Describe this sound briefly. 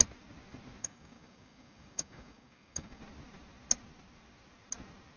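Computer mouse button clicking.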